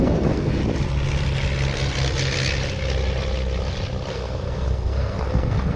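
de Havilland Chipmunk and Miles Magister, both with four-cylinder de Havilland Gipsy Major piston engines, droning steadily as they fly past in formation. Their engine and propeller noise swells into a rushing sound about one and a half to two and a half seconds in.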